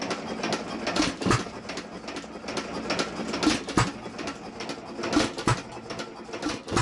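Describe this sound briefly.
Associated 1.75 hp air-cooled hit-and-miss engine running: a steady, rapid mechanical clatter.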